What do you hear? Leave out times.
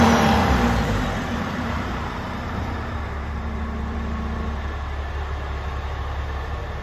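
Scania R440's six-cylinder diesel engine idling.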